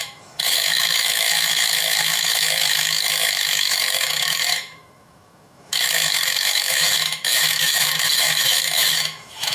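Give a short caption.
Nepest Maui rear wheel's freehub ratcheting as it freewheels.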